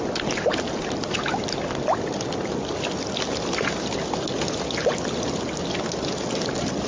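Meltwater trickling and dripping on thawing ice, with scattered small clicks and a few brief rising plinks of drops.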